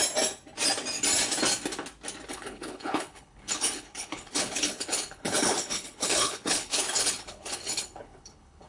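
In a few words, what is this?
ratchet wrench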